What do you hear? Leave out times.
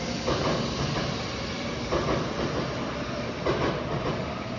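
N700-series Shinkansen bullet train pulling out past the platform.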